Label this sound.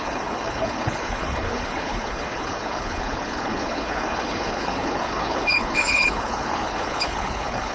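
pinpointer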